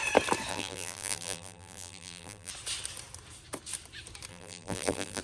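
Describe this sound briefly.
Bird cage being handled.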